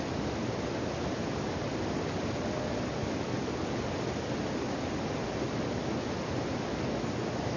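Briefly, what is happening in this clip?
Stream water rushing over small cascades between boulders: a steady, even rush that does not change.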